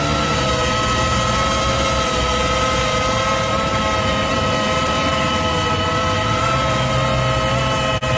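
Quadcopter's brushless motors and propellers whining at a steady pitch as it hovers low, hands-off, holding its altitude and position with the help of its lidar sensor.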